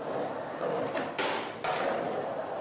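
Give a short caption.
Skateboard wheels rolling and carving around a concrete pool bowl, a loud continuous rumble broken by sharp knocks and thuds of the board. The rolling noise stops abruptly and starts again several times.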